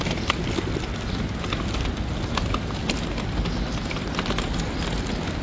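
Street ambience in the rain: a steady low rumble with irregular sharp ticks scattered throughout.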